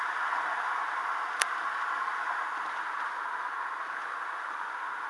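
Steady road noise inside a moving car, with a single sharp click a little under one and a half seconds in.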